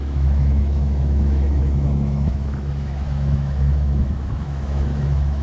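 Motorboat's engine running at a steady speed, a constant low drone with a rushing noise over it.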